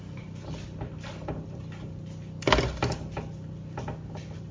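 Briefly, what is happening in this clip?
Hands laying zucchini slices into a disposable aluminium foil baking tray: light clicks and foil crinkles.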